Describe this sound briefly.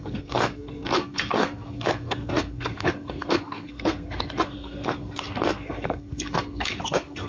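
Crunching and chewing of raw vegetables.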